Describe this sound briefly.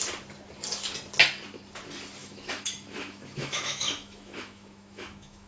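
Knife and fork scraping and clicking against a plate as food is cut, in irregular strokes.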